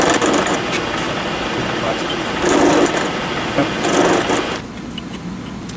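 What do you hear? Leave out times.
Vertical milling machine running with a 3/8-inch end mill taking a light side cut to widen a slot.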